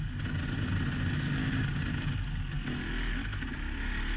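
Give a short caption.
Vehicle engine running with its revs rising and falling, with occasional knocks and rattles.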